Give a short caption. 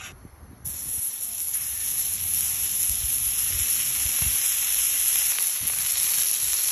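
Ground beef and sliced onions sizzling loudly on a hot flat-top griddle as smash burgers are pressed flat.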